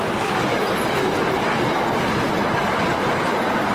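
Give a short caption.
Container wagons of a long Pacific National freight train rolling past close by: a steady, unbroken noise of steel wheels running on the rails.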